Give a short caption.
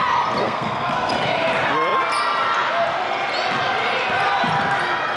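A basketball bouncing on a hardwood gym floor during a youth game, amid continuous chatter and calls from players and spectators in a large gym hall.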